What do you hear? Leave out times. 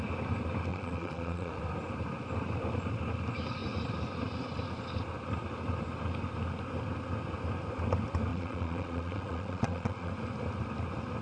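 Model train running along the track, heard from a camera riding in a car: a steady rumble of wheels and motor with occasional sharp clicks as the wheels cross rail joints and turnouts. The sound is muffled by the camera's waterproof case.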